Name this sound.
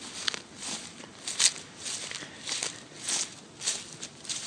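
footsteps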